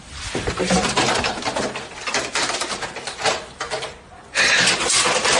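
A cat's paws and claws thumping and scrabbling as it runs and leaps onto a carpeted cat tree, with knocks and rustling. A sudden louder burst of scuffling comes about four seconds in.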